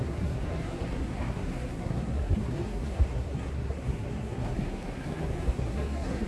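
Steady wind rumbling on the microphone over the wash of sea waves against shoreline rocks.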